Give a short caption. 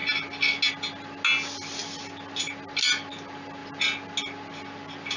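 Irregular light metallic clinks and taps, about ten in all, each with a brief ring, as the aluminium extrusions and metal frame of a Prusa i3 MK3S printer kit and their fittings are handled and fitted together by hand.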